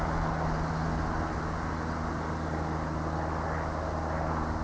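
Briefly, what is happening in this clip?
Diesel engine of a First TransPennine Express Class 185 multiple unit running as the train pulls away. It is a steady low engine note with a few held pitches over a rumble, slowly fading.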